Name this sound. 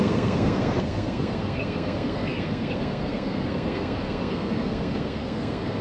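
wind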